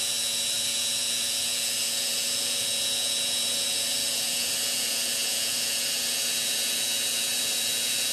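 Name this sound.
hair dryer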